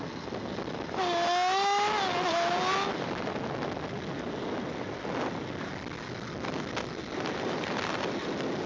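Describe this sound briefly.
Steady wind rush over the microphone of a camera riding along on a road bicycle.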